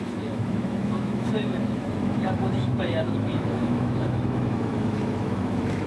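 Bus engine running steadily as the bus drives, heard inside the passenger cabin, with a low even hum, road noise and a few light rattles.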